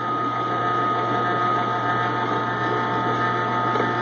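Omega J8006 horizontal single-auger masticating juicer running with a steady motor hum and whine while its auger crushes vegetables fed down the chute.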